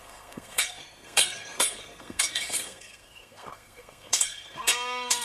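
Steel sword blades clashing in a fencing bout: a series of sharp, ringing metallic clinks, about two a second, the loudest about a second in. Near the end a short held call sounds over the clashes.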